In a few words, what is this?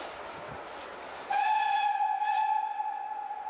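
steam locomotive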